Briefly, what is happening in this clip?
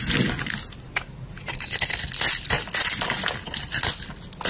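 Dry soap crunching and crackling as it is crushed by hand and cut with a knife into thin slices, in crackly bursts with short lulls between them.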